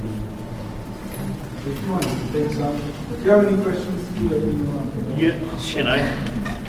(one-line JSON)
{"title": "Nossa Senhora do Pópulo, Portugal - Auditório EP2", "date": "2014-03-03 18:30:00", "description": "An Auditorium for classes in ESAD.CR, which is round and has an specific acoustic.", "latitude": "39.39", "longitude": "-9.14", "timezone": "Europe/Lisbon"}